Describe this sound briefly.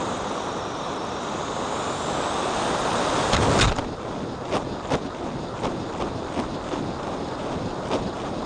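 D12-7 black-powder model rocket motor burning with a loud roaring hiss, heard from a camera taped to the rocket's fin, easing into rushing wind noise as the rocket coasts.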